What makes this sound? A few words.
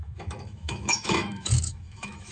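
pliers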